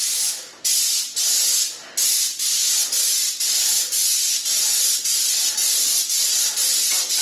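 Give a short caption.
Paint sprayer hissing in short bursts as the trigger is pulled and released, spraying touch-up paint.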